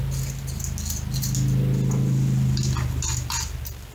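Light plastic clicks and small rattles as a mini desktop vacuum's parts and a tray of diamond-painting drills are handled, over a faint low hum that stops about three and a half seconds in.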